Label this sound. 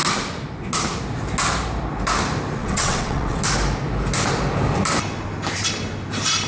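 skipping rope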